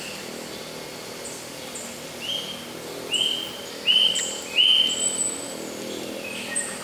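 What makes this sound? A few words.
bird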